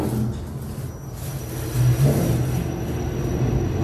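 Kone machine-room-less traction elevator car travelling down one floor: a low, steady rumble with a faint, thin high whine.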